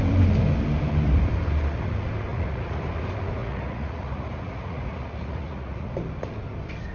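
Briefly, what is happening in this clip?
Low rumble of road traffic.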